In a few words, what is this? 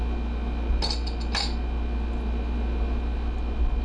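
ladle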